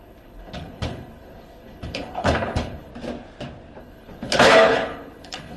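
Table football play: the ball is knocked and passed with sharp clacks of figures and rods against it, then a hard shot slams into the goal with a loud, ringing clack about four and a half seconds in.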